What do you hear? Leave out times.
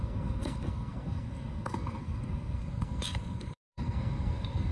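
Tennis ball hit with racket strings.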